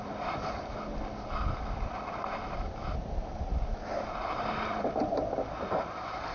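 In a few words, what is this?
wind noise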